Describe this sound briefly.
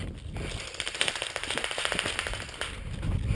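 A player moving through dry brush and snow: rustling of branches and gear, footfalls and sharp clicks.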